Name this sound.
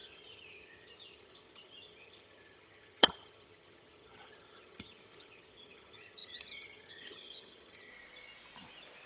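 knife on wood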